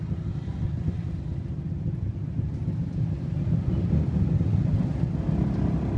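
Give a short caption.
Tuk-tuk engine running at idle with a fast, even low chugging, surrounded by motorbike and car traffic.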